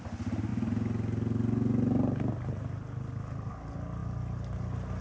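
ATV engine revving as the quad churns through creek water. The revs build and are loudest about two seconds in, then ease to a steady run, with water splashing around the wheels.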